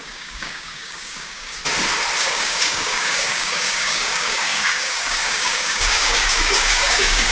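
Steady hiss of falling water, like heavy rain, starting suddenly about one and a half seconds in; a low rumble joins it about five and a half seconds in.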